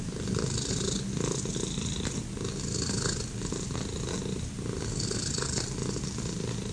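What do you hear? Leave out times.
Tabby cat purring softly and steadily.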